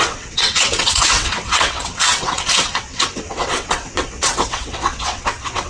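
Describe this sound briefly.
Close-miked eating.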